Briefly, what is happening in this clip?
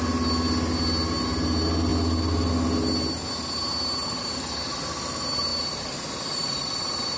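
Toshiba CNC horizontal boring mill's spindle running with its cutter milling pockets in a metal part: a steady machining whine with several constant high tones over a low hum that swells and fades.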